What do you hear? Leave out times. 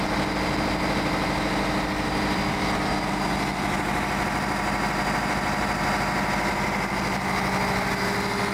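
Loud, steady din of running diesel machinery in a cargo ship's engine room, with several steady humming tones over a broad mechanical roar.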